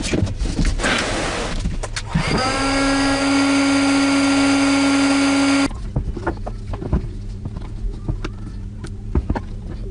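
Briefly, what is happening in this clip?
Heat gun switched on.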